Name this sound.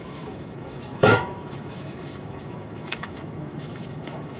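container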